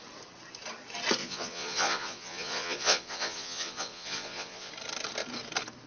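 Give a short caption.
Two stretches of rapid scratching and pattering, from a bearded dragon chasing a big moth over sand and wood in its terrarium.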